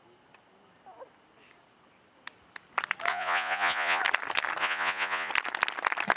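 Audience breaking into applause about two and a half seconds in, steady clapping from many hands with a brief voice cheering over it.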